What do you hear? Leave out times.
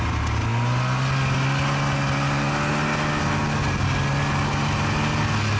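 Snowmobile engine running loud and continuous under the rider, its pitch rising and falling again and again as the machine speeds up and slows.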